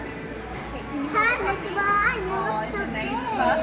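A child's voice making high-pitched, wordless vocal sounds, with other voices around.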